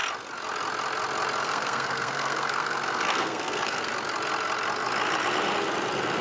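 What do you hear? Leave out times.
International DT466 inline-six diesel engine running at idle, heard up close at the open engine bay.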